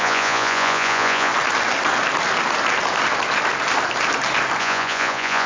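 Crowd applauding steadily, easing off near the end.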